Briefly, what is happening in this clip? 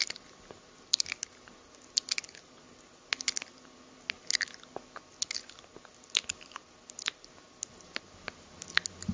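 A woman's close-miked ASMR mouth sounds, with no talking.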